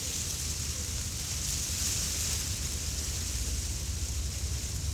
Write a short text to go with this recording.
dried grass at the shore of the river is the place where I hide my mics...wind comes through the grass...